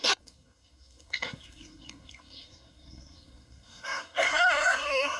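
A rooster crowing once, a long call in several stepped notes beginning about four seconds in and held to the end. A sharp click comes a little under half a second in, with faint chicken clucks and chirps between.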